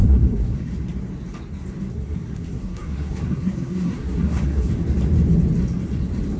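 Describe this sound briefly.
Rolling thunder.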